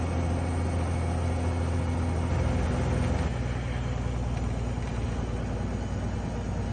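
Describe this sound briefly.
Interior sound of a Gardner 6LXCT six-cylinder turbocharged diesel bus engine pulling the bus along at road speed, a deep steady drone mixed with road noise.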